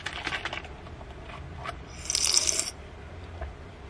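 Plastic screw cap of a small juice-shot bottle being twisted open: a run of quick clicks during the first second as the seal ring breaks, then a short hiss a little past halfway.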